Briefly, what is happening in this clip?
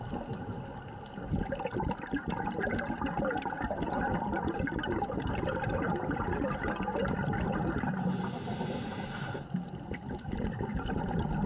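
Scuba diver breathing through a regulator underwater.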